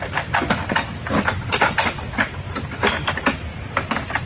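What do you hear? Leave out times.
Steady high-pitched insect drone in the plantation, with scattered light ticks and rustles throughout.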